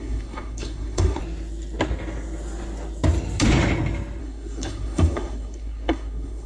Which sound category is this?
Sound effects > Objects / House appliances